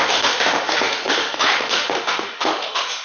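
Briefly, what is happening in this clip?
Applause.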